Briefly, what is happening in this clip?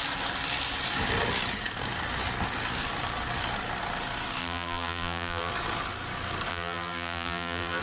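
Cordless Rapala electric fillet knife running.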